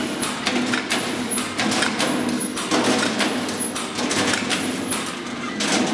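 Rivclinch clinching tool pressing a fast series of clinch joints into galvanised sheet-metal duct: a run of sharp metallic clicks over a steady hiss.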